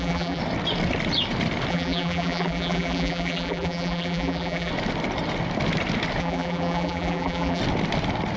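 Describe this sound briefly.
Wind buffeting the microphone and the running noise of a moving bicycle, steady throughout.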